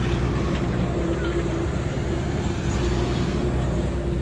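Large six-wheel dump truck driving past on the road: a diesel engine and tyre noise, loud and steady.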